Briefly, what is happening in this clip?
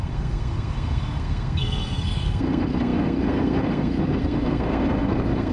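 Street traffic rumbling.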